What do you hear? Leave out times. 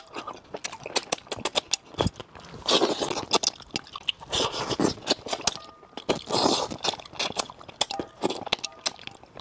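Close-miked eating of braised fish: irregular wet chewing and sucking noises from the mouth, with clicks of wooden chopsticks against a metal bowl.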